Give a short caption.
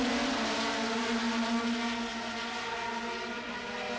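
Field of touring race cars accelerating away at a race start, many engines running together.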